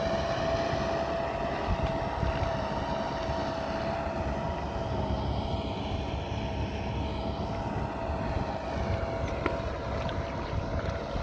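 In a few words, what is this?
tractor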